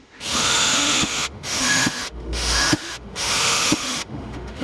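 Cordless drill boring pilot holes for the speaker's mounting screws into a wooden subwoofer box, in four short bursts, each stopping sharply, the first the longest.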